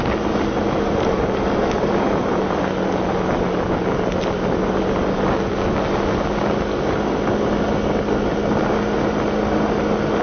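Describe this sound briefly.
Motorcycle engine running at a steady cruise, its note holding nearly constant with only slight changes in pitch, mixed with wind noise on the microphone.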